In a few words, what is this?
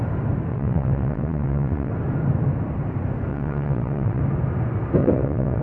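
freight train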